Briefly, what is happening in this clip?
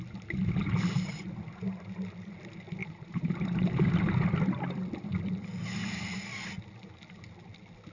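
Scuba regulator breathing underwater.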